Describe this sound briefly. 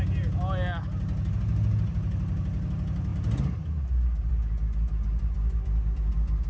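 Batman Tumbler replica's engine pulling away in drive, heard from inside the cabin.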